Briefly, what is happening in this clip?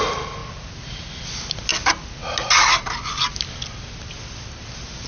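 A person eating: a few short breathy puffs of air between bites.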